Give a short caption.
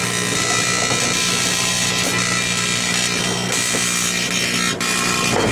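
Microwave oven running with a steady low hum while the metal scraps inside, copper wire, an aluminium welding rod, screws and staples, arc and spark with a constant hissing crackle and scattered sharp snaps.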